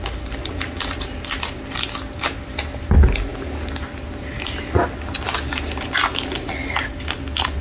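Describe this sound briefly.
Small scissors snipping and a foil Pokémon booster pack crinkling as it is cut and pulled open, in a run of quick light clicks and rustles.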